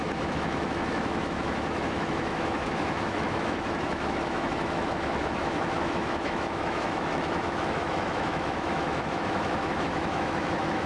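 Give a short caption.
Walker diesel railmotor running along the track, heard from the front cab: a steady engine drone with constant tones over the rumble of the wheels on the rails.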